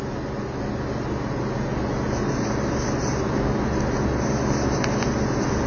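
Steady low electrical hum under a hiss, slowly getting louder, with a couple of faint clicks about five seconds in.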